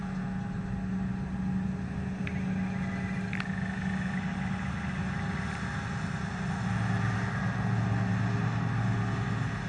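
John Deere 7750i self-propelled forage harvester and tractors running steadily while the harvester chops grass and blows it into a trailer: a continuous engine drone that grows a little louder about six and a half seconds in. Two brief clicks come about two and a half and three and a half seconds in.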